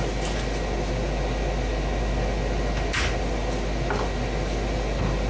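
Steady fan-like hum in a small room, with one sharp click a little over two and a half seconds in and a softer click about a second later.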